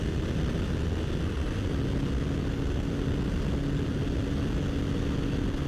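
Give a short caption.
Honda CBR250R's single-cylinder 250 cc engine accelerating hard from a first-gear launch.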